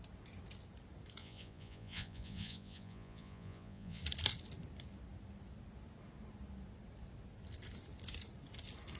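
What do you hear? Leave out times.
A gold-tone metal link watch bracelet and case clinking and rattling in the hands as the watch is turned over, in several spells of small clicks.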